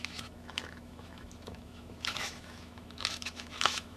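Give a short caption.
Thin spring roll wrappers and their plastic packet crinkling and rustling as a single sheet is peeled off the stack.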